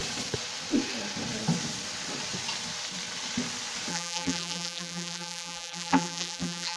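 Tempeh and fried tofu cubes with spice paste sizzling in a wok while being stirred, the spatula scraping and knocking against the pan in short, irregular strokes, with a couple of sharper clicks near the end.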